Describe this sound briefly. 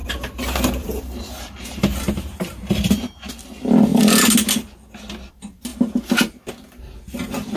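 Handling noises from a diesel heater being test-fitted: its flexible metal exhaust and intake pipes scrape and rattle as they are fed down a hole in the floor, and the heater's casing knocks and slides as it is set in place.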